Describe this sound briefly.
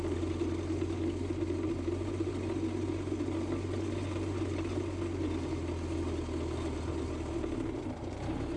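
A utility vehicle's engine running steadily as it drives.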